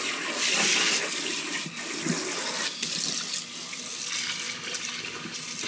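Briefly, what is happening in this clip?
Kitchen tap running into a stainless steel sink, water pouring and splashing onto a paper towel lying in the basin.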